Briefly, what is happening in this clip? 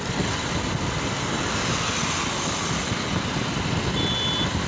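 Motorcycle riding at road speed: the engine running steadily under heavy wind buffeting on the microphone.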